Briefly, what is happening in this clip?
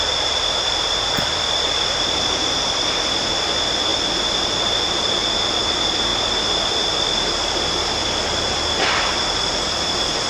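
Crickets trilling steadily in a continuous high chorus.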